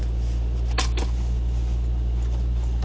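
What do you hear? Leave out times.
Car engine idling steadily, heard from inside the cabin as a low hum.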